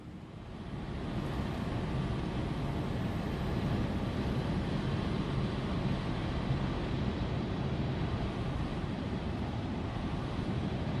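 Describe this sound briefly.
Steady engine drone and road noise inside the cab of a DAF XG+ truck driving on a motorway.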